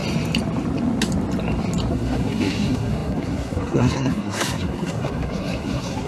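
A man biting into a chicken and avocado burrito and chewing it, with many small wet mouth clicks and smacks. The bite comes around three and a half seconds in.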